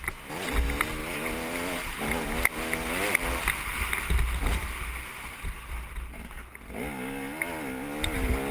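Dirt bike engine revving hard and easing off again and again as it is ridden round a motocross track, the pitch climbing and dropping through the gears. It backs off for a couple of seconds about halfway through, then picks up again. Wind buffets the helmet-mounted microphone throughout.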